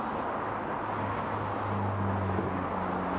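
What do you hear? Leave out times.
Freightliner Class 66 diesel locomotive, its EMD two-stroke V12 engine running with a steady low drone as it hauls a train of box wagons slowly over pointwork, with a continuous rumble of wheels on rail.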